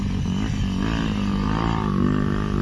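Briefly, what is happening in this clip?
Motocross dirt bike engine revving, its pitch climbing and dropping several times as the rider works the throttle and gears.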